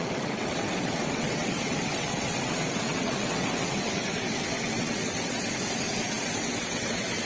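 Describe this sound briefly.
Friends 840 combine harvester running, a loud, steady mechanical drone of engine and threshing machinery that holds even throughout.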